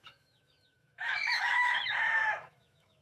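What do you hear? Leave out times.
Wings flapping as a ringneck dove squab is fed by its parents at the nest.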